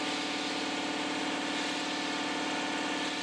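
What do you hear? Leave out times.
Compressed-air motor turning the gyro wheel, with its pneumatic aircraft gyro horizons spinning on air: a steady pitched hum over a hiss of air.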